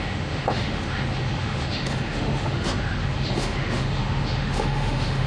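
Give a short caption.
Chickens clucking now and then over a steady low background, with a few sharp cleaver strokes on a wooden cutting board as kaffir lime leaves are cut.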